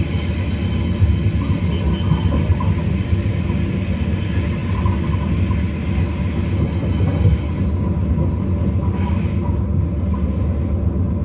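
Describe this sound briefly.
Diesel locomotive of a Tasrail ballast train running with a steady rumble of engine and wheels on the rails.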